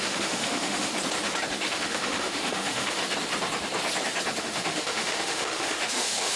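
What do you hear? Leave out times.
Heritage steam train heard from inside a carriage.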